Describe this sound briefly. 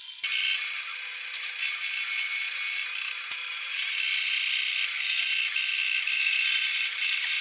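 A drill press boring into a softwood block, fairly quiet.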